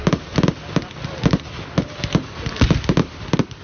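Aerial fireworks display: an irregular rapid string of sharp bangs, several a second, over continuous crackling.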